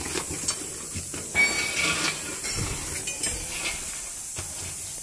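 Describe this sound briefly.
Handling noise from a patched rubber inner tube being worked back into a large tractor tyre: scattered knocks and rubs over a steady hiss.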